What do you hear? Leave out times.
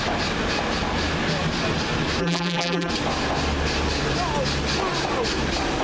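LMS Princess Coronation Class steam locomotive 46233 Duchess of Sutherland running light and slowly, tender-first, past the platform, with a steady low drone underneath and people talking on the platform.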